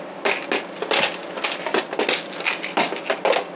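Clear plastic compartment organizer boxes clacking and rattling as one is handled and slid back onto a stack of others, a quick irregular run of sharp plastic clicks and knocks.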